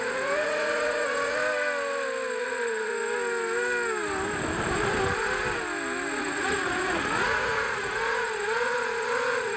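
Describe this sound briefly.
FPV quadcopter's brushless motors whining, heard from the onboard camera.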